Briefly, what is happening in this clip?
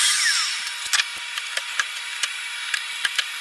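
ShopBot CNC router's spindle running and cutting into MDF, a steady noisy sound with a high whine.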